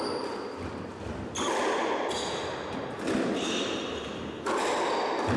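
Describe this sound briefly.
A squash rally.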